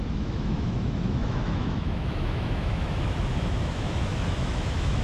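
Steady, loud rushing of whitewater pouring over a river waterfall drop.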